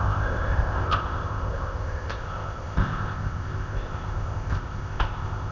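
A basketball striking a hard gym floor: about five sharp, echoing bangs at uneven intervals, the strongest near the end. A steady low hum runs under them.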